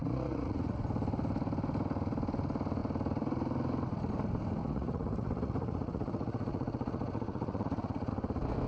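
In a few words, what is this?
motorcycle engine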